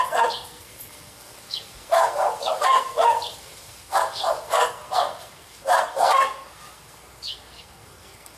Chicken sounds, Dogs barking, Birdsong, Distant factory noise, Zoom H6